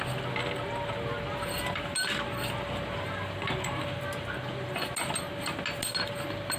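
Metal clinks and clicks from a bench vise being worked to press a cam adapter onto a motorcycle camshaft: the steel vise handle and the steel parts knock lightly against the jaws. There is one sharp click a little before the end, over a steady low hum.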